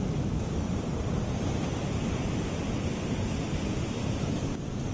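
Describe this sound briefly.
Ocean surf breaking and washing steadily on a beach, loud and continuous, with wind buffeting the microphone.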